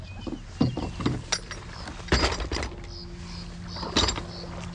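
Kayak paddling: a few sudden splashes and knocks of the paddle, the loudest about halfway through, over a steady low rumble.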